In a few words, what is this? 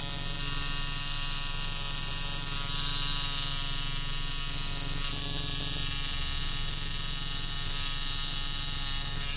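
tattoo machine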